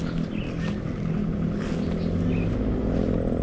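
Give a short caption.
An engine running steadily at a low, even pitch, with a few short bird chirps above it.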